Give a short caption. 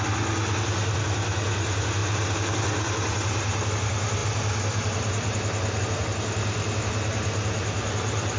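Steady low mechanical hum with a constant hiss.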